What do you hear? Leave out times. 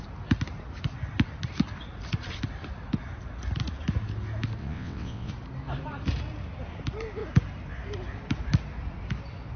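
Soccer ball being kicked and touched repeatedly on grass during one-on-one play.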